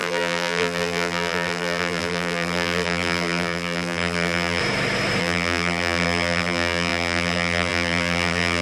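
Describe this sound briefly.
Ninja countertop blender running at full speed, its blades grinding dry-roasted peanuts into a crumbly meal for peanut butter.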